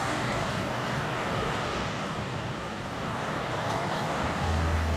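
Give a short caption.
Heavy diesel dump trucks driving past on a wet road, engines running and tyres hissing on the wet asphalt.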